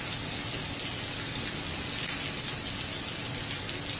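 Rain falling steadily: an even hiss with a few faint drop ticks.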